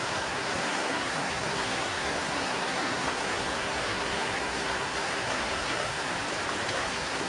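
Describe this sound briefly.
Heavy rain falling steadily on corrugated roof sheets, an even rushing patter.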